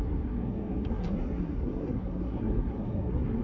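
A car's running noise heard from inside its cabin: a steady low rumble.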